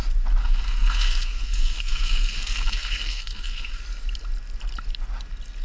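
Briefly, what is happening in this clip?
Lake water splashing and dripping in short bursts as a climber hauls up out of the water onto steel rungs, over a steady low rumble.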